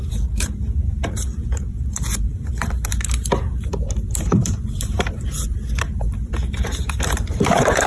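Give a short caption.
Scattered clicks, taps and rustles of hands handling plastic wire connectors and wiring around a ride-on toy's sealed lead-acid battery.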